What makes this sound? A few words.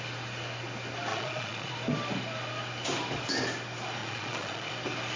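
softball bat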